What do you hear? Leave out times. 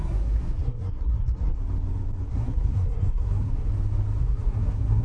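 Toyota AE86 Corolla running at speed on an expressway with a steady drone of engine and road noise.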